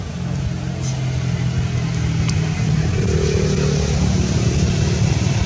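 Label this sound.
engine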